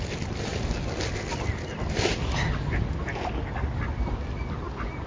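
Mallard ducks quacking faintly in short, scattered calls, with a few brief rustling noises (the loudest about two seconds in) over a steady low rumble.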